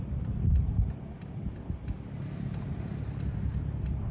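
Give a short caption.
Wind buffeting the microphone.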